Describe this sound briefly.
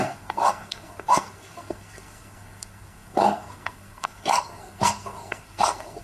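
Irregular sharp clicks and knocks, about ten of them.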